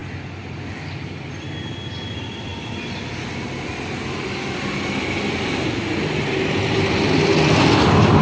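Noise of a passing vehicle swelling steadily, loudest near the end, with a few faint high whining tones over it.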